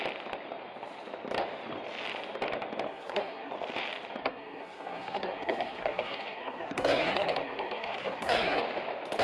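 Many consumer fireworks going off across a town at once: a continuous crackle of firecrackers with sharp bangs from rockets and bursts. The noise grows louder about seven seconds in.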